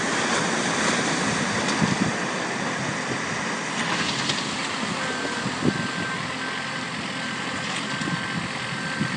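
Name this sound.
tractor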